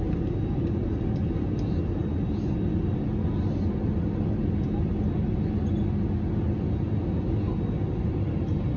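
Steady cabin drone of a jet airliner in flight: engine and airflow noise, heard from a window seat beside the wing. A low, even rumble with a faint steady hum, unchanging throughout.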